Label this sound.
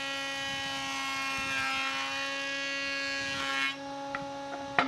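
planer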